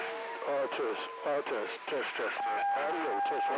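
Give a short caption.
Radio receiver on a busy CB channel: several faint, garbled voices overlapping under constant static.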